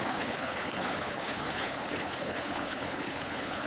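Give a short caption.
Class 47 diesel locomotive's Sulzer twin-bank twelve-cylinder engine running as it moves slowly away along the track.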